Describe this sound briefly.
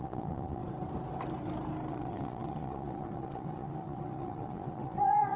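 Two-seater go-kart's motor running at a steady pace, a held whine heard from the seat while riding.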